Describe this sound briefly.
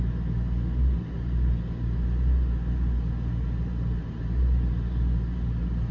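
John Deere 60D mini excavator's diesel engine running steadily under work, a deep even drone with small rises and falls in level.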